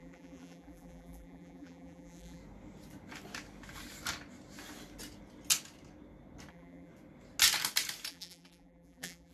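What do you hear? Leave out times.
Scattered clicks and clatters of plastic toy track pieces and toy cars being handled.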